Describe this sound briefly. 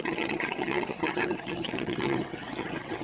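Aquarium water bubbling and trickling, over a steady low hum.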